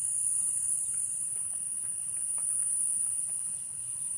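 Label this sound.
insects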